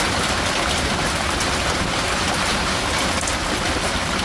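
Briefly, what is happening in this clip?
Steady rain falling, with the odd nearer drop ticking.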